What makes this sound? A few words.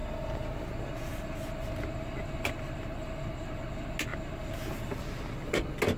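car blower fan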